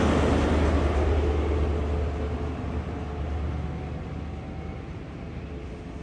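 High Speed Train (InterCity 125) passing and moving away, its Class 43 diesel power car going by: a steady low engine drone over rail noise, fading gradually.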